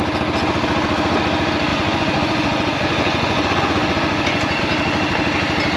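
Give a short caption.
Single-cylinder dual-sport motorcycle engine running steadily at low speed on a gravel track.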